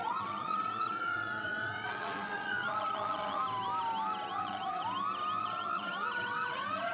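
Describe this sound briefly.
Several fire engine sirens sounding at once as the trucks pass slowly.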